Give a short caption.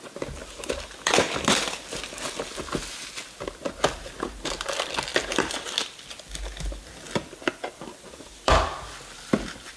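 Plastic shrink wrap crinkling and tearing as it is pulled off a sealed box of trading cards, in scattered rustles.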